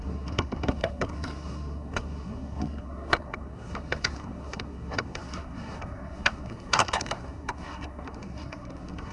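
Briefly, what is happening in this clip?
A steady low rumble.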